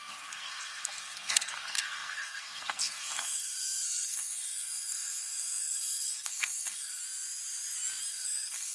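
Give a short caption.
Angle grinder with a thin cut-off disc cutting through a rusty steel saw blade.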